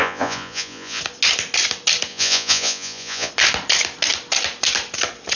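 A deck of tarot-style cards being shuffled by hand, making a quick, irregular run of card clicks and flicks.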